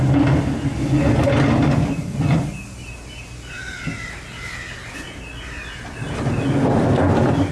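Rusty Tonka toy cement mixer truck rolled across a workbench top, its wheels rumbling with a few knocks, then falling quiet. About six and a half seconds in, it is handled and turned on the bench, giving a second short burst of scraping and rolling noise.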